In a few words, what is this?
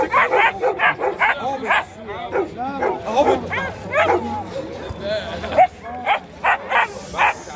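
dog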